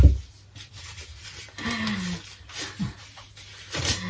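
A single dull, deep thump against the kitchen worktop at the start, followed by a short hummed vocal sound about two seconds in.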